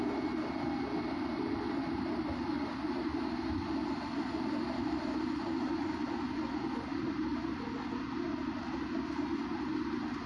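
Steady cabin noise of an airliner on approach: jet engines and rushing air heard from inside the passenger cabin, with a faint steady high whine on top.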